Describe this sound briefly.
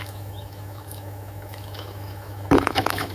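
A person chewing and slurping a mouthful of instant noodles eaten with chopsticks.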